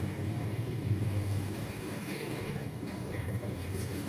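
Loaded freight hopper wagons rolling slowly past on the track, a steady noise of wheels on rail.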